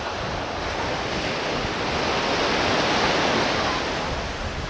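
Surf washing onto a sandy beach, swelling to a peak about three seconds in and easing after, with wind buffeting the microphone.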